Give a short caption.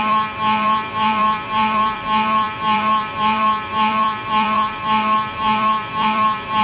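Milling cutter cutting steel in a vertical mill.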